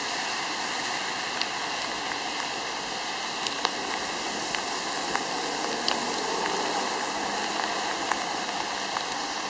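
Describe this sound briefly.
Steady rain falling, an even hiss with scattered sharp drip ticks.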